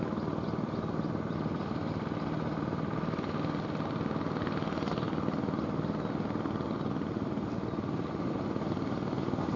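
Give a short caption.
A fishing boat's engine running with a steady drone across the water, over the wash of waves.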